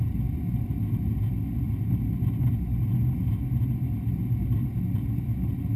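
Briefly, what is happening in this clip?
Steady low rumble inside the cabin of a Boeing 777-200 in flight: engine and airflow noise.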